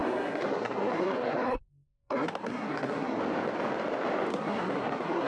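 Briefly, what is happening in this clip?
Large aerial fireworks display: a dense, unbroken crackle of many shells bursting at once.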